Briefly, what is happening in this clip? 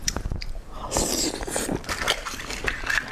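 Boiled eggshells cracking and being picked off by fingers in a run of small, sharp crackling clicks, with chewing and wet drips from the liquid-soaked eggs.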